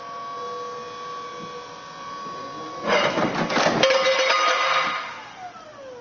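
Electric stand-up reach truck reversing with a steady whine, then a loud crash about three seconds in as the truck runs under the pallet-rack beam and the beam strikes the operator's position. A sharp snap follows about a second later, and a falling whine fades away.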